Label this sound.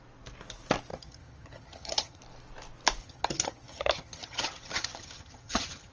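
card pack wrapper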